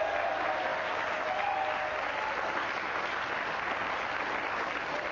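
Studio audience applauding steadily, welcoming a guest who has just been announced.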